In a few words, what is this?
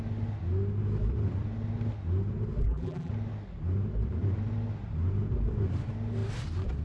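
car engine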